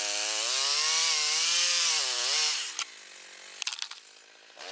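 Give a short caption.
Two-stroke gas chainsaw cutting into a standing tree trunk at full throttle, its engine pitch wavering up and down as the chain loads in the wood.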